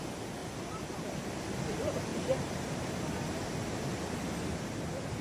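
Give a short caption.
Steady outdoor background hiss.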